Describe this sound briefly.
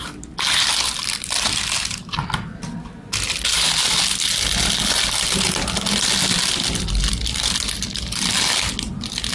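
Clear plastic packaging bag crinkling and rustling as it is handled and pulled off a pedometer wristband, in several long stretches with short pauses between.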